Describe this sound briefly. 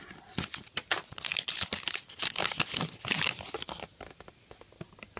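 Handling of a Kinder Surprise toy and its paper instruction leaflet: paper crinkling and rustling mixed with small clicks and taps of plastic pieces.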